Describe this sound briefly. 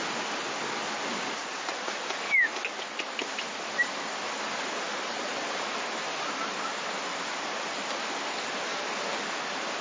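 Steady outdoor ambience.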